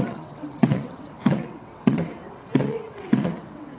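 A drum struck in a steady beat, about three beats every two seconds, keeping time for a group singing along.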